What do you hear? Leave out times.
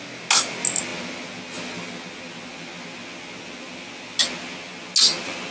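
Scattered sharp clicks at a computer desk.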